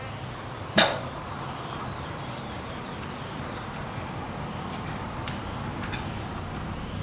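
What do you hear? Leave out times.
Insects trilling steadily at a high pitch.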